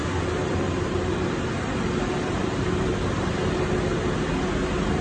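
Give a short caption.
Ship's engine room machinery running.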